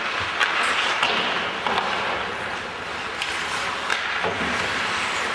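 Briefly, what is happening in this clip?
Ice hockey play heard from the stands: skate blades scraping and hissing across the ice, with several sharp clicks of sticks and puck.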